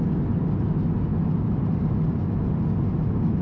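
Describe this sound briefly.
Steady cabin noise of an Airbus A350-1000 airliner in flight, heard from an economy window seat: an even, unchanging low rumble of airflow and engines, with a faint steady high hum.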